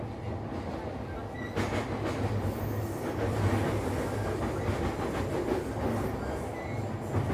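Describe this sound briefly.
Running noise of a JR commuter electric train at speed, heard from inside the passenger car: a steady rumble of wheels and running gear.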